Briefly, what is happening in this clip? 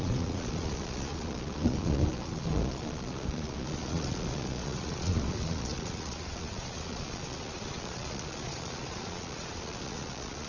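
Heavy rain falling steadily.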